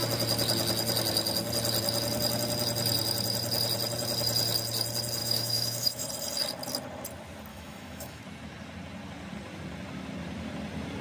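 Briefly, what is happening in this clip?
Metal lathe running, its cutting tool turning down a steel axle shaft and peeling off steel chips, over the steady drone of the lathe's motor and gears.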